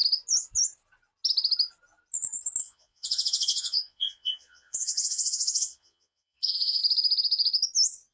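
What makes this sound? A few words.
songbird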